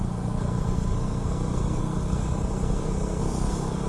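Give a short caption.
KTM RC 200's single-cylinder engine running steadily at low speed.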